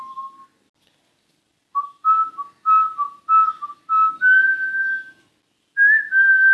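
A tune whistled by a person: a brief note, a pause of about a second, then a run of short notes from about two seconds in, ending in longer held higher notes.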